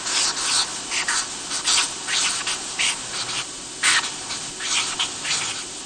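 Marker writing on a paper flip-chart pad: a series of short, faint, scratchy strokes as a word is written.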